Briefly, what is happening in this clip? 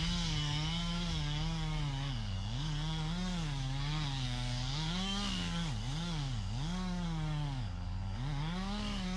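Chainsaw cutting through a dead ash trunk, its engine pitch rising and sagging as it loads up in the cut.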